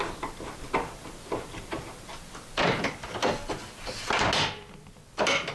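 Clicks and knocks of an RV refrigerator door and its hinge being worked with a screwdriver while the door is reversed: a run of small clicks, then several sharper, louder knocks over the second half.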